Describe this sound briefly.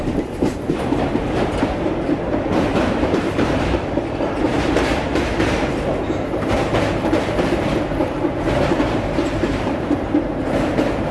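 Coromandel Express passenger train running at speed, heard from aboard the coach: a steady rumble with the clatter of wheels on the track.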